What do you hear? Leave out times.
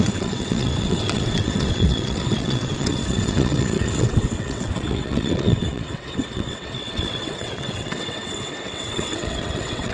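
12V battery-powered ride-on toy car driving over paving stones: its hard plastic wheels rumble and rattle on the pavers, with a thin steady high whine from the electric drive.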